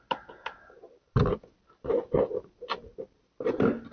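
Hands handling plastic wiring connectors and parts around an ATV's ECU: a run of small, separate clicks and knocks, the sharpest about one and a half seconds in and near the end.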